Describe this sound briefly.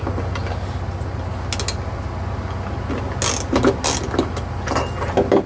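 Ratchet wrench with a 3/4-inch socket clicking in several short runs as it is worked back and forth to loosen the flywheel nut on a Tecumseh 4.5 HP lawn mower engine.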